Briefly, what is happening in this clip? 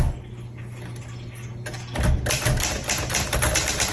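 1947 Royal Quiet Deluxe manual typewriter typed on briskly: quick runs of sharp key and typebar strikes.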